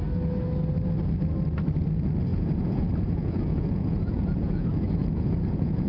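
Airbus A320-200 on its takeoff roll, heard inside the cabin: a loud, steady low rumble from the engines at takeoff power and the wheels running on the runway, swelling slightly at the start and then holding even.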